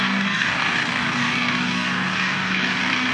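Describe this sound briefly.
Boeing-Stearman Model 75 biplane's radial engine and propeller running at takeoff power during the takeoff run.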